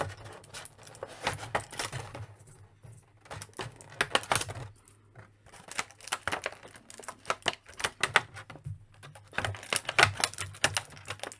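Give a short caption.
Clear plastic blister packaging crinkling and crackling as it is handled, with small clicks of hard plastic action-figure parts, coming in irregular clusters with brief pauses.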